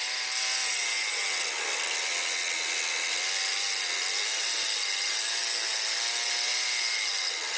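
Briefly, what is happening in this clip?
Small two-stroke petrol engine, taken from a mowing machine, driving a 5-inch gauge locomotive and running noisily like a motorbike.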